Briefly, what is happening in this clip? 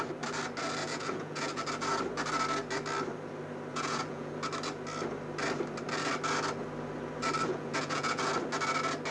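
Computer impact printer chattering as its print head runs line after line across tractor-fed continuous paper, printing out work papers, over a steady low hum.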